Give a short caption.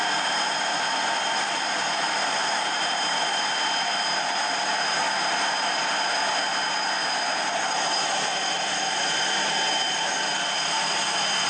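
MiG-21 jet engine running at taxi power: a steady high whine over a loud rushing noise.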